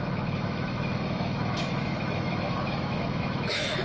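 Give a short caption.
Steady low hum of a Nagoya Subway Sakura-dori Line train standing at the station platform.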